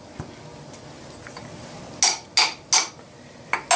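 Milling-machine vise being tightened down on a small brass rod: a faint click about half a second in, then five short, sharp metallic clinks in the last two seconds.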